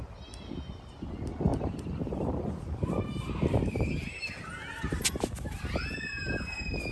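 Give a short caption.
Black Hornet nano drone's rotor hum, faint over wind noise on the microphone.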